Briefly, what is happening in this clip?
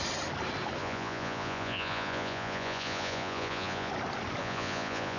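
Water splashing and trickling as a catfish is rinsed by hand in shallow river water, with a few short splashes.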